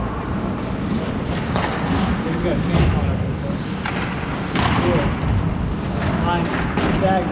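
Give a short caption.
Ice hockey game in play heard from the players' bench: a steady rink din with a series of knocks and thuds from sticks, puck and boards.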